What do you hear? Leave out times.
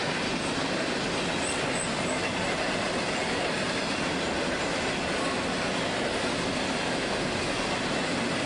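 BNSF GE locomotive's air horn sounding one long blast.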